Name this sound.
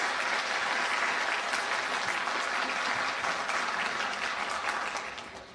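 audience applause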